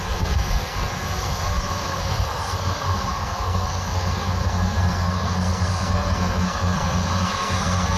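Rice combine harvester running steadily as it cuts through the rice, a continuous low engine hum under a haze of machine noise.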